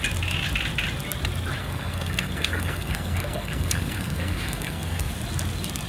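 Whole fish grilling on skewers over a charcoal brazier, crackling and sizzling with frequent small pops.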